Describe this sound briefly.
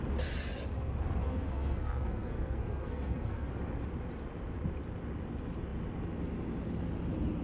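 Steady rumble of street traffic and wind noise heard from a moving electric scooter.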